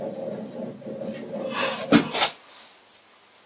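Vintage Karger lathe running at about 600 rpm, a steady hum of motor and drive, while the tool takes a facing cut across the end of a metal workpiece. About two seconds in come a couple of loud clunks and the running stops, as the lathe is shut off.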